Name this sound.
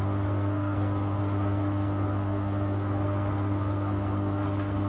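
washing machine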